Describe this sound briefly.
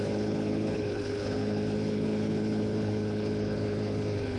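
Linhai 300cc 2x4 ATV's single-cylinder four-stroke engine running under way on a gravel track, its pitch rising and falling over and over as the throttle is opened and eased.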